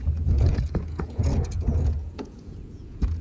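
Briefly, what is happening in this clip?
Irregular thumps and sharp knocks on a fishing boat's hull and rod holders, with rustling, as a hooked crappie is lifted aboard on a long rod.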